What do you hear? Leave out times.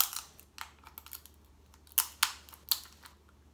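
Snow crab leg shells cracking and snapping between the fingers in scattered sharp clicks.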